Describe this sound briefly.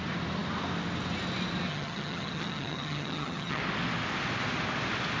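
Street traffic ambience.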